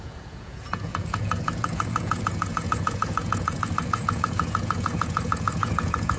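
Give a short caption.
Kyko hot air (Stirling) engine running steadily.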